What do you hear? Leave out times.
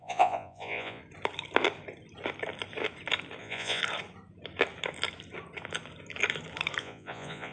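Close-up chewing of a mouthful of edible clay, irregular crunching and crackling bites.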